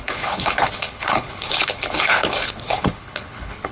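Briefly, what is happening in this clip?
Something crinkly handled close by.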